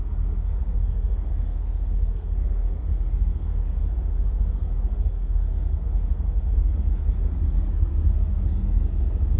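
Insects chirring in a steady, unbroken high chorus over a low rumble that grows slightly louder toward the end.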